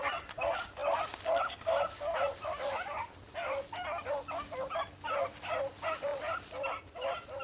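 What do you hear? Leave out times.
Beagles baying on a rabbit chase.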